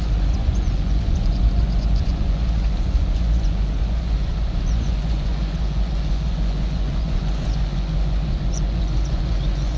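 A steady low rumble, even throughout, with a few faint short high chirps over it.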